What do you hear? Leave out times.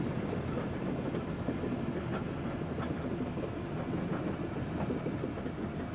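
Heavy diesel machinery running hard: a Volvo crawler excavator's engine working and its steel tracks clanking as it travels across the mud, with the stuck truck's engine under throttle.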